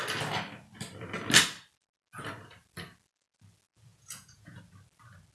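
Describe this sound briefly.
Plastic K'nex rods and connectors clattering and scraping on a wooden tabletop as the assembled frame is shifted around.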